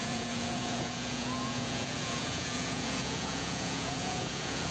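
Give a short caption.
Steady road noise of a vehicle on the move, a dense hiss with a faint engine hum under it.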